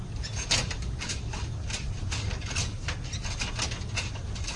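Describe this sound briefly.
Metal hook tool clicking and scraping inside a narrow stile door as it catches at a broken flush bolt's flip mechanism, which is wedged on the bolt.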